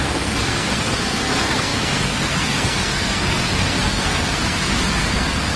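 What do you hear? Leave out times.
Steady hiss of rain falling on wet paving and plants.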